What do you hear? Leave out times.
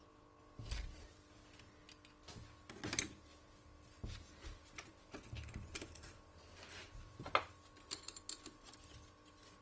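Hand work on a Simson M531 engine's aluminium crankcase: a spanner and loose metal parts clicking, tapping and clinking against the case and the workbench in scattered sharp ticks, with a handful of louder clinks, over a faint steady hum.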